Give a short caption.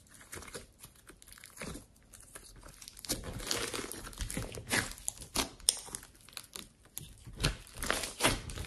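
Hands kneading and pressing a large lump of foam-bead slime: squishing with dense, irregular crackles and pops that come in clusters, louder at times and sparser at others.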